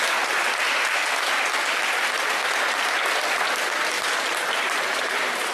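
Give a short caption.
Audience applause: many people clapping together, steady throughout.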